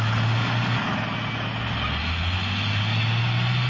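Diesel truck engine working hard under load. Its note dips about a second in and then slowly rises.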